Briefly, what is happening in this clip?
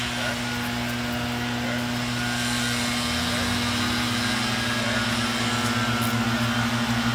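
A steady low engine drone with a fast pulsing beat, running unbroken.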